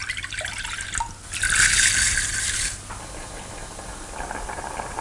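Water poured from a glass into a saucepan of rice, splashing and trickling, loudest for about a second and a half. It is followed by a quieter steady hiss as the rice simmers in the pan.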